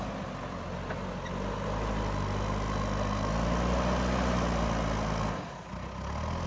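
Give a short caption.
JCB 3DX backhoe loader's diesel engine working under load as its front loader bucket pushes and carries soil, the engine note rising and falling as it is throttled up and down, with a few short breaks.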